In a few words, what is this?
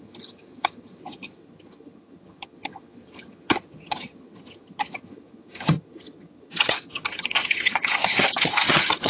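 foil wrapper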